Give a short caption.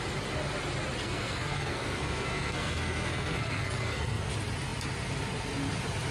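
Steady din of busy street traffic: a low rumble under a constant hiss, with no breaks.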